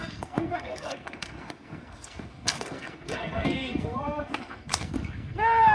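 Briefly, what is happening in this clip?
Ball hockey game play on a plastic-tile court: sharp clacks of sticks and ball and quick footfalls on the tiles.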